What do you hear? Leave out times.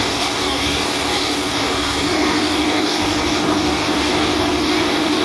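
Sawmill vertical band saw running.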